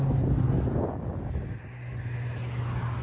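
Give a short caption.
Jet airliner passing overhead.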